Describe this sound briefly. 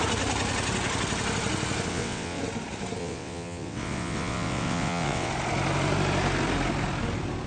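Veteran car engines running.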